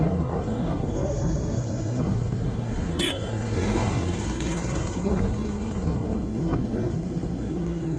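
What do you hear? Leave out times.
TVS Ntorq 125 scooter's single-cylinder engine running at town speed, with steady engine hum and road noise while riding.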